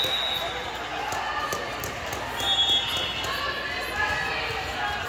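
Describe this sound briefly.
Indoor volleyball rally in a large gym: the ball thudding off hands and arms, with players calling out and spectators talking and shouting.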